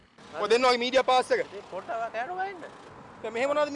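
Speech: a voice talking loudly in short phrases, after a brief pause at the start.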